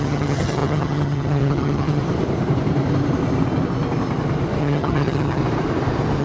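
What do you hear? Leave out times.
Passenger train passing on a nearby track.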